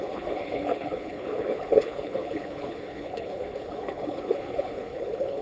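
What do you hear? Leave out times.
Underwater swimming-pool sound picked up by a submerged camera: a muffled, steady churn of water stirred by finned swimmers, with a few scattered clicks and knocks.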